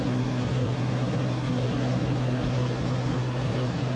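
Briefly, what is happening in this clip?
A light single-engine propeller airplane's engine and propeller running at a steady cruise setting, heard from inside the cockpit. It is an even drone with a strong low hum and a hiss of rushing air, with no change in pitch or level.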